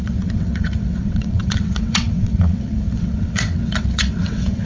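A few scattered light plastic clicks and taps from handling a wireless alert module and its battery cover, the sharpest about three and a half seconds in, over a steady low hum.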